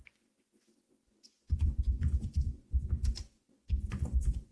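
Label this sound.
computer keyboard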